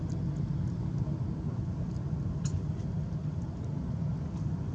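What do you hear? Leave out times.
A steady low rumble of outdoor background noise, like distant motor traffic, with a few brief faint clicks.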